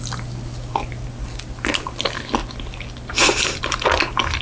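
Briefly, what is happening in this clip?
Close-miked chewing and biting of chocolate mousse cake and ice cream: many irregular mouth clicks and small crunches, over a steady low hum.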